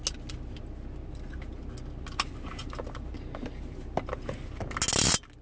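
Spider wrap security tag handled: scattered light plastic clicks, then two short, loud rasps near the end as its cables are pulled and worked through the lock.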